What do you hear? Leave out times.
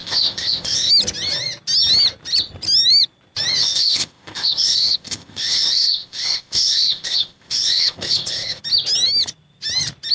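Sogon and kolibri ninja sunbirds calling agitatedly: rapid bursts of sharp, high chirps and short rising-and-falling twitters, broken by brief pauses, a lure call meant to draw in other birds.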